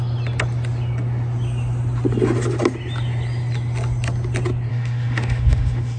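A few sharp clicks and clanks of alligator clamps being clipped onto car battery terminals, the loudest about two and a half seconds in. Birds chirp faintly over a steady low hum.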